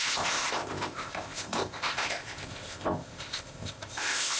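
Paper pages of a hardcover picture book being turned by hand: soft rustling with a few light taps, then a longer swish of paper sliding near the end.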